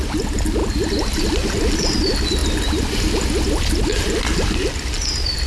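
Water bubbling and gurgling as it heats toward a rolling boil in stainless steel bottles set on a campfire, with the odd crackle from the fire. A high falling whistle sounds twice.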